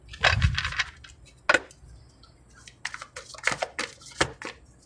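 Tarot deck shuffled by hand: a burst of riffling cards with a soft thump about half a second in, a sharp tap just before two seconds, then a run of quick card snaps and clicks in the second half.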